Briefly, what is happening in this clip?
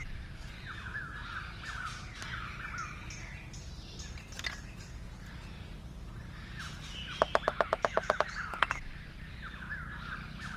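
Birds calling in woodland.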